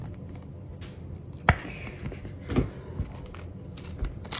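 A trading card slid into a rigid plastic toploader, with light scraping and a sharp tap about a third of the way in. Near the end comes loud crinkling as a foil card pack is torn open.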